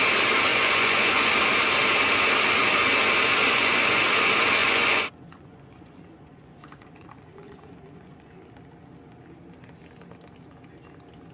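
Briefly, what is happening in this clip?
Countertop blender with a glass jar blending whole tomatillos, green chiles, onion and tomato into salsa.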